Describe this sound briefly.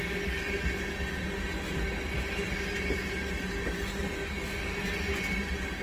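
Oil train tank cars rolling past close by: a steady rumble of steel wheels on rail.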